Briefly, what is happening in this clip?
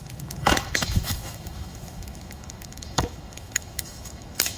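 Axe chopping a firewood log on a stump.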